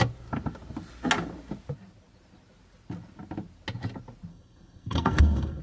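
Refrigerator door opening, a string of short knocks and clicks, then the door shutting with a heavy thump about five seconds in.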